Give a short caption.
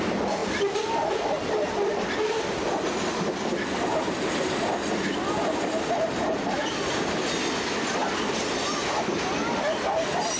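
Loaded coal hopper cars rolling past: a steady rumble of steel wheels on rail, with wheel clatter and wavering flange squeal throughout.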